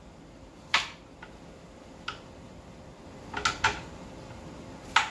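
A small kitchen knife striking a plastic cutting board while cutting vegetables: a few irregular sharp knocks. The loudest comes about a second in, with a quick pair near four seconds and another knock near the end.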